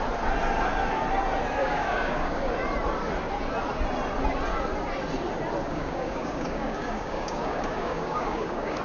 Recorded on Falmouth University Field Trip with students from Stage 2 'Phonographies' module:
Soundfield SPS200 recorded to Tascam DR-680, stereo decode
Cornwall, UK, 5 March